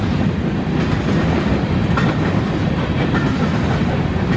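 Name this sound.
freight train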